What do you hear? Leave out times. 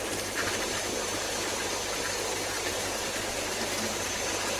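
Steady bubbling and splashing of koi pond water where airstones on airline tubes break the surface, with a steady low hum underneath.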